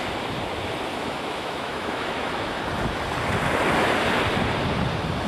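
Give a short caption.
Choppy sea and wind.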